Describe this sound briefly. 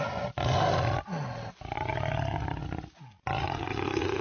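Jaguar calling in a series of calls of varying length, each cut off by a brief silent break.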